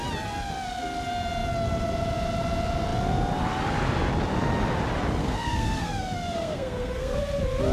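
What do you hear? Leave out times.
FPV freestyle quadcopter's brushless motors whining.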